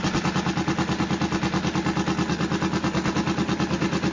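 Motorcycle engine idling with a rapid, even pulsing beat; it cuts off suddenly at the end.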